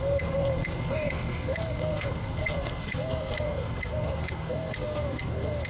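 Metronome ticking at an even beat, a little over two sharp ticks a second, setting the pace for heelwork.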